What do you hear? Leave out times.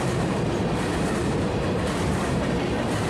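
Empty covered hopper cars of a long freight train rolling past close by: a steady rumbling roll of steel wheels on rail with a regular clickety-clack.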